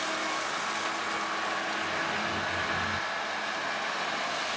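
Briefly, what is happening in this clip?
Diesel engines of a hydraulic excavator and semi-trailer tipper trucks running steadily, a mix of several steady engine and hydraulic tones over a constant rumble.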